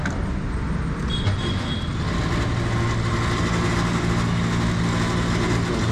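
Petrol dispenser pump motor humming steadily as petrol is pumped into a scooter's tank. The hum sets in about two seconds in, after a brief click, over street traffic noise.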